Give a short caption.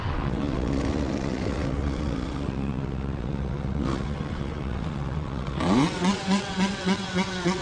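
Steady rumble of wind and city traffic on a moving microphone.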